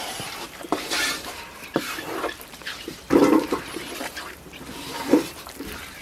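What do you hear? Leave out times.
Wooden spatula stirring and scraping a wet flour paste in a large metal pan: faint, irregular scrapes and soft knocks.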